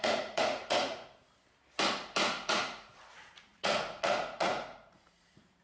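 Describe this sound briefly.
Hammer blows knocking a wooden lattice head rail down onto its slats, a joint being driven home a little at a time: sharp wooden knocks in quick runs of four to seven strikes with short pauses between runs.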